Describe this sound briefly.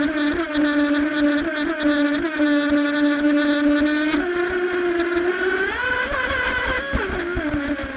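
Feilun FT011 R/C speedboat's electric motor whining at speed, with the hiss of water spray thrown up behind the hull.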